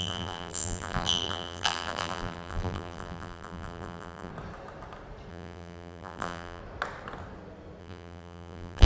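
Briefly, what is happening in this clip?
Table tennis ball being struck by paddles and bouncing on the table in a short rally, each hit a sharp click with a high ringing ping.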